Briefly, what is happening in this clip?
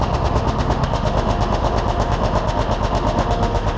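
Anzani three-cylinder W3 aero engine running, its firing a fast, even stream of sharp exhaust beats.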